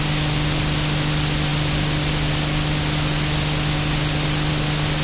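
Steady hiss with a low electrical hum and no other sound: the noise floor of a silent home-movie film transfer.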